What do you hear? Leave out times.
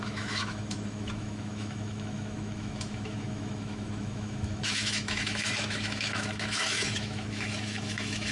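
Spoon and spatula working in a stainless steel pot of drained macaroni.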